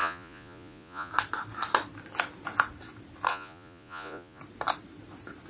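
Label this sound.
object handling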